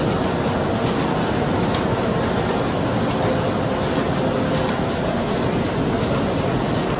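BDF 1450 litho laminator running: a steady mechanical whir and hiss with faint light ticks scattered through it.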